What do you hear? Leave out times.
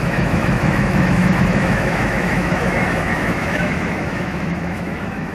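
Broad gauge diesel locomotive running past close by at the head of a passenger train.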